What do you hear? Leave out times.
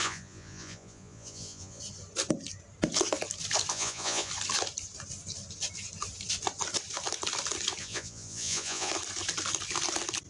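Hands sloshing, squelching and splashing in a tub of wet, gritty sand slurry, picked up close by a microphone on the tub.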